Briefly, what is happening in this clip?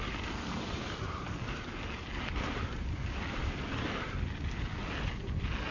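Wind rushing over the camera microphone and mountain bike tyres rolling over a hard-packed gravel trail at speed, a steady rumble throughout.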